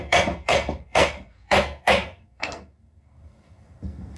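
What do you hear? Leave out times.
Hammer blows on a wooden joint.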